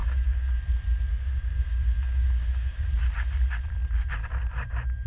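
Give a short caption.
Wind rushing and buffeting over the onboard camera of a Radian Pro RC electric glider in flight, with a steady high whine and irregular crackling rattles.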